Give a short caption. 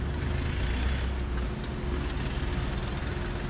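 Street traffic: a large motor vehicle's engine running close by.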